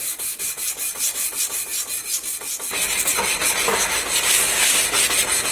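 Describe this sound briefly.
A mild steel part rubbed back and forth by hand on a sheet of sandpaper laid flat, sanding scratches off its surface.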